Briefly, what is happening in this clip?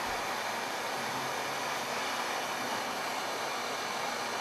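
Handheld gas torch burning with a steady hiss, its flame on a brass seam to sweat the tinned pieces together with solder.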